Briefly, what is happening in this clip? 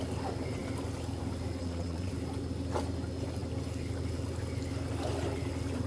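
Water sloshing and trickling with scattered small knocks, over a steady high-pitched whine.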